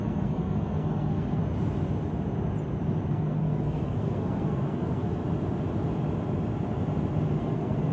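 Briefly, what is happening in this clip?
Scania 164L 580's V8 diesel heard from inside the cab, running at a steady, deep drone on a downhill run.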